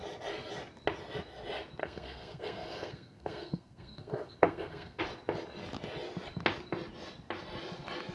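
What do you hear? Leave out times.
Chalk writing on a blackboard: faint scratching strokes broken by sharp little taps each time the chalk meets the board.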